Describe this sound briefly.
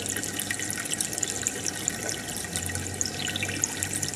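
Aquarium water bubbling and trickling steadily, with a constant crackle of small air bubbles breaking at the surface from the tank's aeration.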